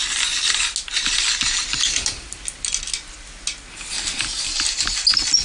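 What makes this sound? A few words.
pencil sharpener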